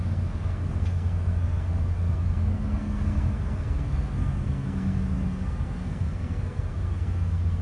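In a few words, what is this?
bus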